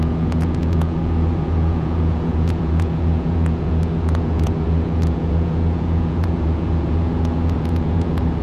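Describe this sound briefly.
Single-engine light airplane's piston engine and propeller running steadily at climb power just after takeoff, heard loud inside the cockpit.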